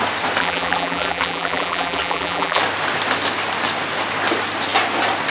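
Steady rain falling on a corrugated roof, an even hiss with many scattered sharp drop ticks.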